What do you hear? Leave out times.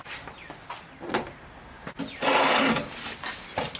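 Hard plastic case being handled on a wooden railing.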